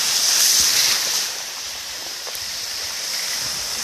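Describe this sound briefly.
Ocean surf breaking and washing up the sand at the water's edge, a continuous rush of foaming water that swells and ebbs with each wave.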